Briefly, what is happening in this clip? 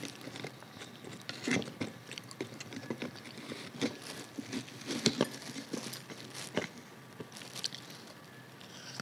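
Close-miked eating: biting and chewing pieces of a white block of food dipped in red sauce.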